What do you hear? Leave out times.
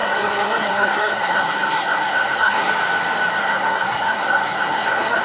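A steady machine hum with several steady whining tones over a low hiss, unchanging throughout.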